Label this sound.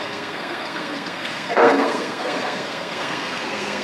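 room tone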